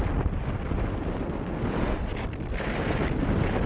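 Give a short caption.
Strong wind buffeting a small GoPro Session camera's microphone, a steady heavy rumble and rush from a wind of about 25 knots at sea.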